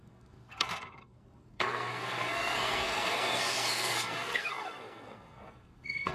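Delta miter saw starting suddenly and cutting through a piece of framing lumber for about two seconds, then its motor whine falling steadily as the blade spins down. A brief knock comes before the cut and another short clatter near the end.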